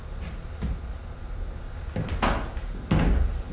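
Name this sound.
footsteps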